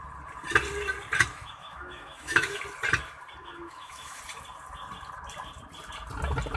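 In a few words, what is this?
fish splashing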